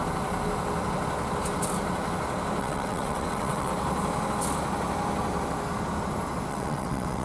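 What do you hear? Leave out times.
TrolZa-5265.08 'Megapolis' trolleybus standing at a stop with street traffic around it, with steady whining tones over a low rumble.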